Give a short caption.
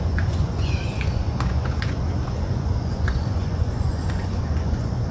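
Wind in the woods after a tropical storm, a steady low rush with scattered light ticks.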